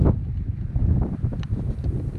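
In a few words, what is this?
cast net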